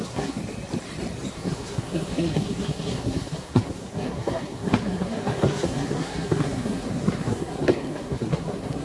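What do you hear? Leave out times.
Carriage wheels of a steam-hauled passenger train clattering over rail joints and pointwork, heard from an open carriage window.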